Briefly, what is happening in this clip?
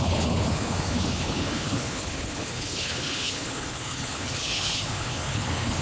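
Automotive paint spray gun hissing as it sprays a coat of white polyurethane paint.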